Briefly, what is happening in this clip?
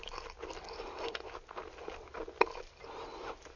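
Close-miked eating of rotisserie chicken: biting into the roasted skin and meat, crunching and wet chewing with many small mouth clicks, and pieces torn off by gloved hands.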